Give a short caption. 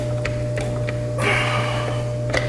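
Steady low electrical hum with scattered light clicks and two short rustles, as wires are handled and worked into the wall connector's terminals.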